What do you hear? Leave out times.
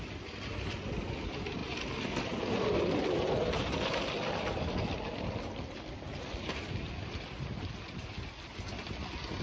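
Outdoor street ambience.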